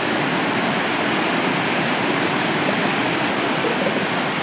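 Ocean surf breaking and washing in over a rocky beach: a steady rushing noise with no separate crashes.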